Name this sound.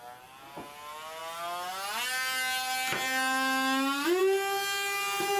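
rotary tool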